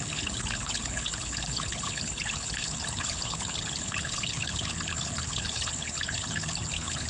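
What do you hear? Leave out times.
Running water, like a small stream trickling over stones: a steady, even rush with a thin, unchanging high whine along with it.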